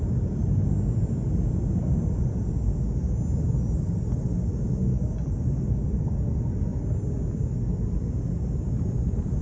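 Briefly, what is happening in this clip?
A steady low outdoor rumble with a faint hiss above it.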